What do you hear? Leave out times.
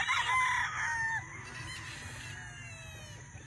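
Gamefowl roosters crowing.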